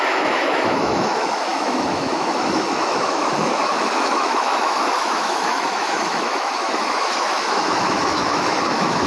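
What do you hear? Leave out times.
Empty steel-mesh sugarcane bins of a 2 ft gauge cane train rolling past close by: a steady noise of wagon wheels running on the rails.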